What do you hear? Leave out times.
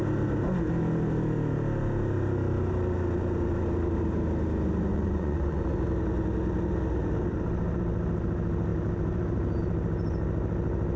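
Racing engine running loud and close.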